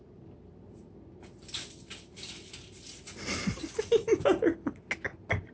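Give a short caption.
Artificial Christmas tree branches rustling as a cat climbs through them and clambers out.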